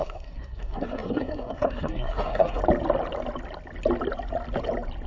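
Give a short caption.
Water sloshing and rushing against an underwater camera housing as it moves through the water: a muffled, uneven wash.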